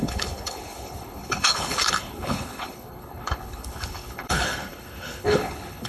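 Scattered light metallic clicks and clinks of a wrench working on a car's oil filter housing, a handful of separate taps spread over several seconds.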